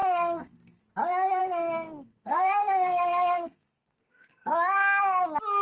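A Siberian husky's long, drawn-out yowling calls, then a cat's long meowing yowls. Five calls of about a second each, at a steady pitch, with short gaps between.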